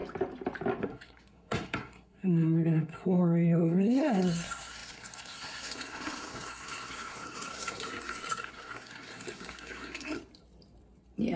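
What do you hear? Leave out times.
Wooden spoon stirring pickling lime into water in a plastic pitcher.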